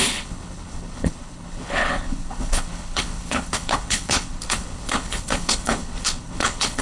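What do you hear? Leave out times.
Hands moving in front of the body: two brief rubbing swishes.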